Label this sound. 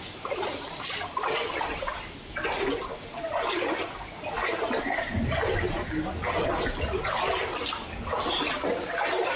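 water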